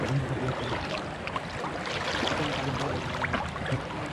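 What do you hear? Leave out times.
Muddy pond water sloshing and swirling around people wading chest-deep through it, a steady wash of water noise.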